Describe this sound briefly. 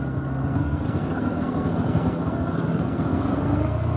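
Snowmobile engine running steadily, heard from the machine's own seat: a held drone whose pitch wavers a little, over a low rumble.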